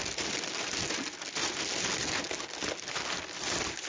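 Plastic packaging crinkling and rustling: a plastic mailing bag and bubble-padded envelopes being handled and pulled apart as a parcel is unwrapped.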